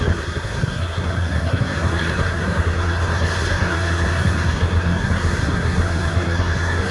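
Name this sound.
heavy machinery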